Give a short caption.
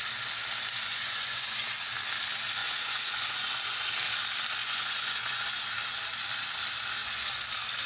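Seasoned bone-in pork chops sizzling steadily in hot olive oil in a skillet as they brown.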